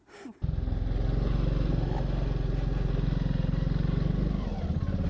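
A man's voice ends about half a second in, then a Honda dirt bike's engine runs loud and steady as it is ridden, heard from on the bike itself. Its note drops a little near the end.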